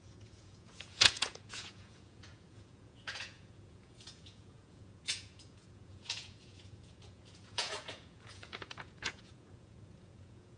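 Handling noise from the camera being touched and adjusted close up: scattered clicks, knocks and rustles over a faint room hum, with one sharper knock about a second in and a quick run of small clicks near the end.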